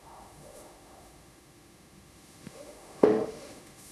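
A hand knocking down on a tabletop as cardboard pattern pieces are set in place: a faint click, then one sudden thump near the end that dies away quickly, over a quiet room.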